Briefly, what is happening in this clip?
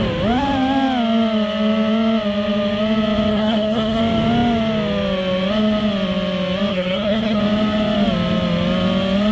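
Racing quadcopter's brushless motors and Ethix S3 propellers whining in flight, the pitch rising and falling with the throttle.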